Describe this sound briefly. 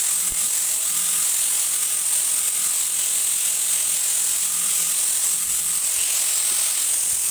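Handheld electric angle grinder with a sanding drum attachment, running steadily while sanding the edges of a wooden toy gun stock: a continuous high-pitched hiss of abrasive on wood over the motor's whine.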